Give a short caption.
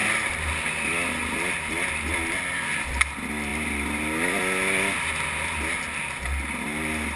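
Dirt bike engine revving up and down over and over, its pitch rising and falling with the throttle and gear changes while riding a single-track trail, over a low rumble.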